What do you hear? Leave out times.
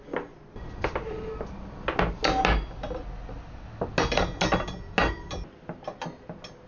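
Glass storage jars and kitchen containers being handled and set down on shelves, racks and a wooden countertop: irregular clinks, taps and knocks, a few close together at a time, with pauses between.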